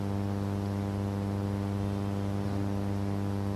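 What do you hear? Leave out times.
Steady electrical mains hum from the sound system.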